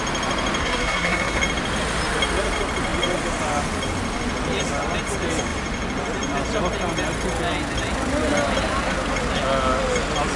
Sint-Jans-Molenbeek, Belgium - Crossing overlap
The soundscape of this "carrefour" is way more overwhelming than what its size would let imagine. Can be heard the different mode of transportation and their overlapping sounds, all of them in rythm, in pace with the beat of the crosswalk signal, itself orchestrating the all scenary.
Molenbeek-Saint-Jean, Belgium, 22 October 2016, 15:30